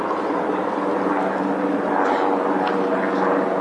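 Steady engine drone with a low, even hum.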